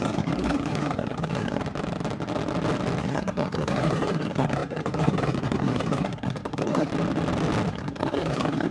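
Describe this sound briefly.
Daytime display fireworks going off in an unbroken rapid barrage.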